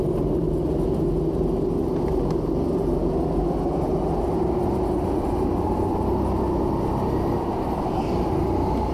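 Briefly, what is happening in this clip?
Go-kart engine running under throttle, heard close up from on board.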